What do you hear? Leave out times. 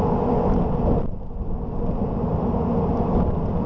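1992 MAN SL 202 city bus driving, heard from inside the passenger cabin: the diesel engine and drivetrain running steadily with a few even tones over tyre and road noise.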